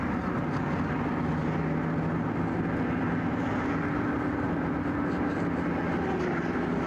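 Car engines and road noise heard from a moving car in traffic: a steady engine drone over a loud rush of road noise, its pitch rising slightly about five and a half seconds in.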